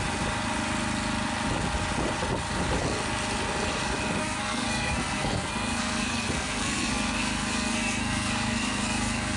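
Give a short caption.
Electric shearing clippers running with a steady hum as they cut through llama fleece.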